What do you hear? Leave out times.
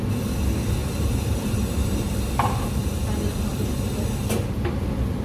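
Steady low hum of espresso-bar machinery, with a few light clinks of cups and barista tools.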